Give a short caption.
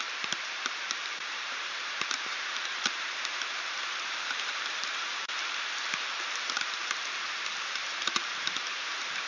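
Heavy rain pouring steadily on the exposed stork-nest webcam, a constant hiss dotted with many sharp clicks of drops striking close to the microphone.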